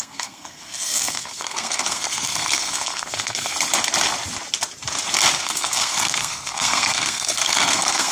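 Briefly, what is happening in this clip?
A large sheet of clear plastic sheeting crinkling and rustling as it is unfolded and handled.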